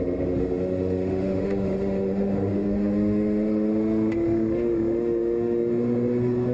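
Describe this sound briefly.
Mazda RX-7 FC race car's 13B rotary engine, heard from inside the cabin, running hard under power with its pitch climbing slowly through each gear.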